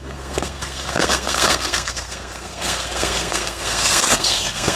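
Crinkly rustling of material being handled, with scattered light clicks and a louder rustle about four seconds in.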